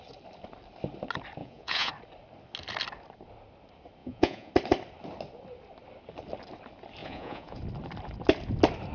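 Branches and foliage rustling and swishing past as a person pushes through dense brush, with scattered snaps and knocks. Then heavier footsteps and sharp knocks, a stronger one near the end, as they move onto a wooden plank floor.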